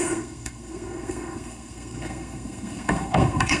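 Hands working a single-stage reloading press: faint handling, then a short cluster of sharp clicks and knocks a little after three seconds in as the cartridge is handled at the ram and shell holder.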